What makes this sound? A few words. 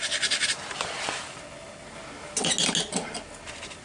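paintbrush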